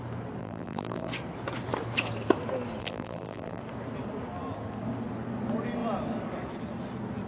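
Tennis ball knocks on a hard court: a quick string of sharp pops in the first half, the loudest about two seconds in. A murmur of voices runs underneath.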